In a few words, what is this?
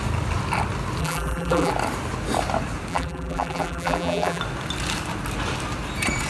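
tableware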